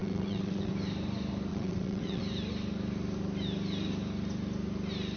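A steady low mechanical hum runs throughout. Over it, a bird repeats a short phrase of falling chirps about every second and a half.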